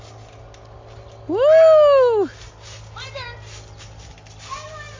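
A loud, drawn-out "woo!" cheer about a second in, its pitch rising and then falling, with faint children's voices around it.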